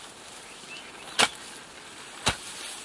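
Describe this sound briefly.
A mattock chopping into root-filled soil.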